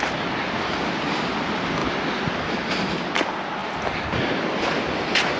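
Steady rushing beach ambience of wind and distant surf, with a few faint clicks.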